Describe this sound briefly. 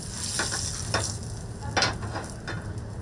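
Beef steak sizzling as it sears on a hot cooking surface: a steady hiss with scattered pops over a low steady hum.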